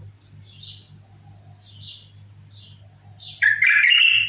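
Bulbul singing: soft short chirps about once a second, then a loud burst of whistled notes near the end. A steady low hum runs underneath.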